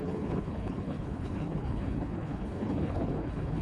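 Restored 1904 tram running along a city street, a steady rumble of the moving car and road noise heard from on board.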